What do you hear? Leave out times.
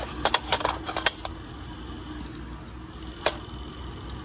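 Small steel nail tools clicking and clinking.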